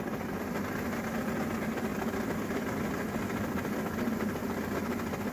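Kubota combine harvester running steadily while its unloading auger discharges threshed paddy into a trailer: an even, loud engine drone.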